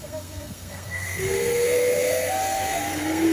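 Steam whistle of the C11 class steam locomotive C11 325 blowing one long blast, starting about a second in over a rush of hissing steam. Its pitch shifts and then settles on a lower held note near the end.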